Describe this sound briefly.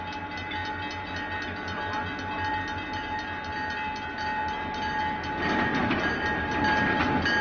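Level-crossing warning bell ringing in rapid, even strikes as a CN diesel locomotive, a GP40, approaches.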